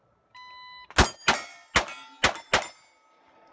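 Shot timer beeps once for about half a second, then a Sig MPX pistol-caliber carbine fires five fast shots at steel plates within about a second and a half, starting a little over half a second in.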